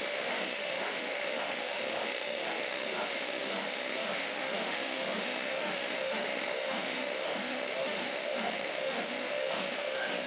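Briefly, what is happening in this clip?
Small garden tractor engine working hard under load, pulling a stoneboat sled.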